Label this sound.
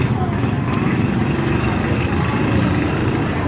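traffic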